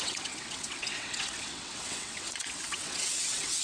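Water trickling and splashing around a just-landed mirror carp, with a couple of sharp clicks about two and a half seconds in.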